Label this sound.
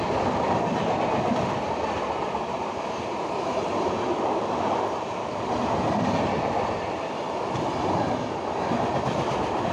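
train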